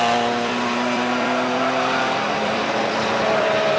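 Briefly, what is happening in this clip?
Several drift cars, including a Nissan Silvia, with their engines revving hard and their pitch rising and falling as they slide through a corner.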